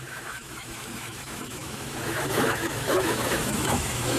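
Water spraying from a hose onto a car's freshly coated paint and glass, a hiss that grows louder about two seconds in, over a low steady hum.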